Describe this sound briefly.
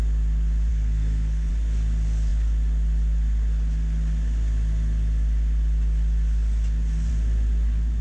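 Boeing 787-9 cabin noise with the GEnx-1B engines idling.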